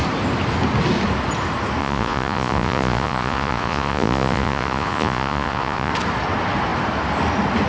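Freight train rolling away down the track: a steady low rumble of its wheels on the rails.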